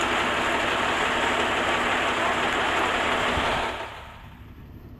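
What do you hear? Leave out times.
Rushing, gushing water as a load of hatchery trout is released into the lake, over a steady engine hum.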